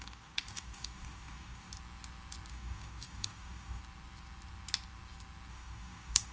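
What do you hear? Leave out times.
Steel lock pick clicking against the pin stacks of a Master Lock No. 15 pin-tumbler padlock held under heavy tension while it is single-pin picked.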